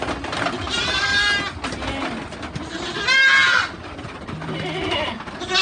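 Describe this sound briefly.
Goats bleating: about six separate wavering bleats.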